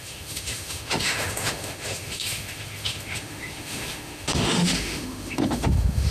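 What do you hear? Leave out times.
Fertilizer water poured from a plastic jug onto potting soil in planter pots: a faint trickle and patter.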